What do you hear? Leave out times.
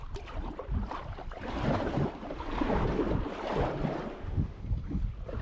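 Paddling a kayak on a river.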